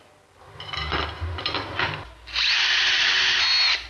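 A few light clicks, then a power drill runs steadily for about a second and a half near the end.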